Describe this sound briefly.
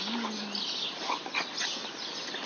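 Many small birds chirping continuously in a dense chorus of short high calls.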